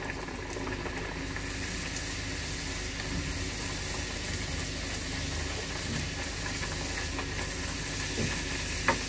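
A chana dal puri deep-frying in hot oil in a kadhai, the oil sizzling steadily as it bubbles around the puri. A couple of faint clicks from the steel slotted spoon come late on.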